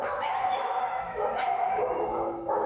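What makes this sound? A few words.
dogs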